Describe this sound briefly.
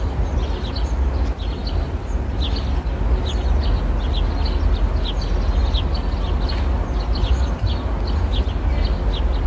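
Trackside ambience.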